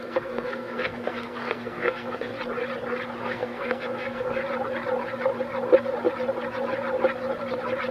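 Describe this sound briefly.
Metal spoon scraping and clicking quickly and irregularly against the inside of a metal camp cup, stirring lumpy cake batter smooth. A steady low hum runs underneath.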